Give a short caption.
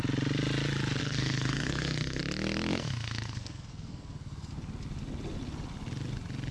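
Husqvarna FE 501 dirt bike's single-cylinder four-stroke engine running hard, its revs rising and falling again and again as the bike accelerates and slows through tight turns.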